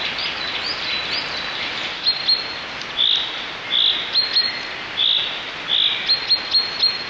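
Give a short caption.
Woodland birds singing, many short high notes overlapping.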